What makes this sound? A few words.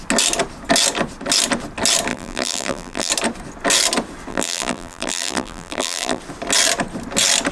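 ratchet wrench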